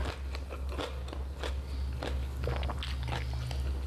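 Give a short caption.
Close-up chewing of a mouthful of food: a run of quick, irregular wet clicks and crunches from the mouth, over a steady low hum.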